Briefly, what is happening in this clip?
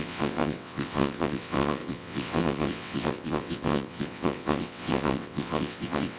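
Fireworks barrage.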